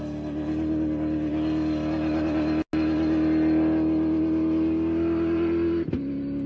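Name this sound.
car engine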